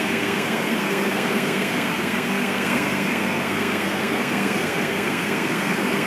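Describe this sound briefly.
Manitou MT732 telehandler's diesel engine running steadily as the machine manoeuvres and lifts a load of lumber.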